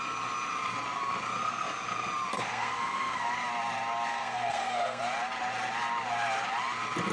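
Electric hand mixer running on low, its beaters shredding cooked chicken breasts in a glass bowl. The motor gives a steady whine that wavers and dips in pitch now and then, with a single click a little over halfway through the first third.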